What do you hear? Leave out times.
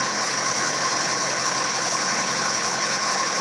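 Honda CBR600RR's inline-four engine idling hot, at the temperature where the cooling fan should cut in, with the electric radiator fan running in a steady whir.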